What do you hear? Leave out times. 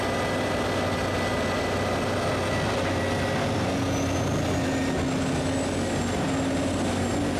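CBI 6400T tracked horizontal grinder with its Cat 3412E diesel engine running hard while grinding wood into chips: a loud, steady machine roar whose engine note wavers slightly as it takes load.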